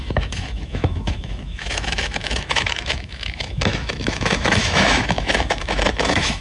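Scissors cutting coloured paper: a run of small, irregular snips with paper rustling.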